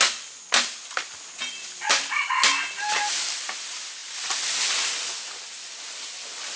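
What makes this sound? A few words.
machete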